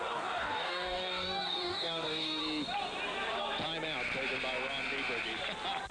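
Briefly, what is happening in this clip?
Crowd noise and voices in a high school basketball gym.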